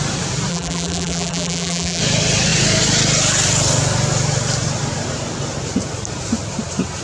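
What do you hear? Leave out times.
Outdoor background noise: a steady rumble like road traffic that swells and fades several times, as if vehicles are passing, with indistinct voices in it.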